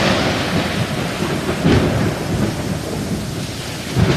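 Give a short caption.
Thunderstorm: rain falling steadily while thunder cracks and rumbles again and again.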